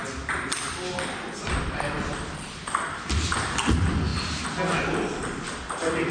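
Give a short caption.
Table tennis ball clicking off the table and the players' bats in rallies: quick runs of sharp ticks, with short breaks between points.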